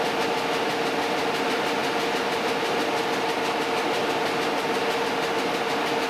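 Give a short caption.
A steady, unchanging drone holding two fixed tones over an even hiss, with no breaks or changes in level.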